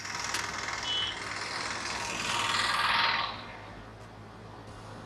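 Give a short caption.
Road traffic heard from a moving vehicle: passing vehicles swell and fade over a steady low hum.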